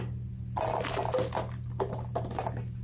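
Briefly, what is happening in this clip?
Plastic breast pump parts being taken out of a dish drainer and handled: scattered light clacks and knocks, a few louder, over a steady low hum.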